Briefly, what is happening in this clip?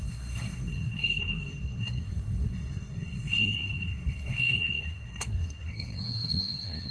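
Outdoor forest ambience.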